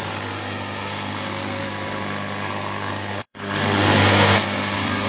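Low steady electrical mains hum with light hiss from the narrator's recording, cut to dead silence for a moment about three and a half seconds in. Just after, a short rush of noise lasting about a second, then the hum again.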